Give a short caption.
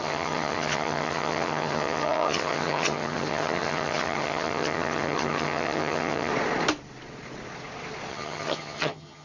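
Military Humvee engine running steadily, with men's voices over it at times. The sound breaks off abruptly with a click several times.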